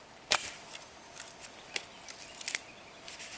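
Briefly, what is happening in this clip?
Hatchet striking a thin dead standing tree.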